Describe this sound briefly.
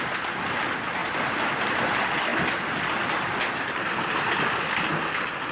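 Hailstorm: large, egg-sized hailstones and rain pelting down steadily, a dense patter of impacts on the wet ground.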